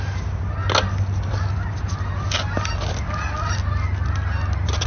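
Hand wrench removing the wheel from a line painter's axle: a few sharp clicks and knocks over a steady low hum.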